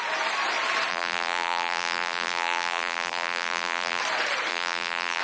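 Audience applauding steadily, a dense clatter of many hands clapping, with a few faint voices calling out over it.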